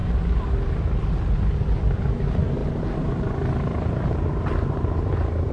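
Steady low engine rumble with a faint steady hum over it.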